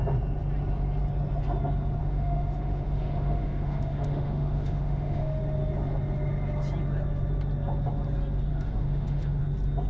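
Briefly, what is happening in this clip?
Bangkok BTS Skytrain car running along its elevated track, heard from inside the car: a steady rumble and hum.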